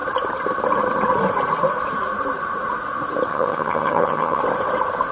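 Underwater ambience picked up by a diver's camera: a steady watery hiss with faint scattered crackles.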